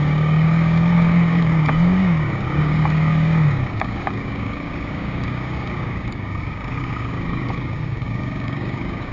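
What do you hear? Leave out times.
Four-wheeler (ATV) engine running under way, heard from on board, rising and falling as the throttle opens and eases off.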